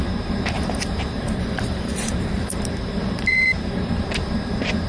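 Steady low rumble with a few light clicks and taps, and one short high beep a little after halfway: the continuity beeper of a Fluke T5-600 electrical tester, sounding as a new fuse checks good.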